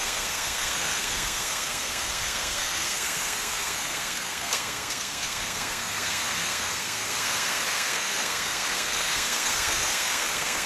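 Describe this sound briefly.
Heavy tropical downpour driven by strong wind.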